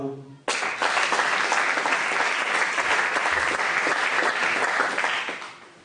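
The last held note of an unaccompanied sung bertso verse trails off. An audience then bursts into applause about a second in, claps steadily, and dies away near the end.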